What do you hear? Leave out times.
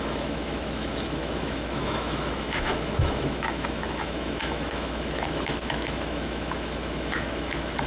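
Small sharp clicks of a baitcasting reel spool and its spool pin being worked in a hand spool pin press tool, as the pin is pushed back to sit evenly on both sides.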